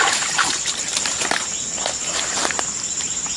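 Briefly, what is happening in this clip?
A steady high insect drone.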